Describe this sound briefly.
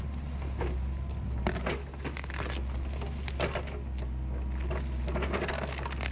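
Kubota KX121-3 compact excavator's diesel engine running steadily, with repeated cracks and snaps of wood and roots breaking as it knocks the dirt off and pulls out a blown-down pine stump.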